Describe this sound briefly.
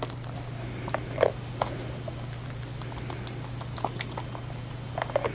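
A young jackrabbit suckling milk from a bottle's feeding tube: quick irregular wet clicks and smacks of its mouth on the tip, over a steady low hum.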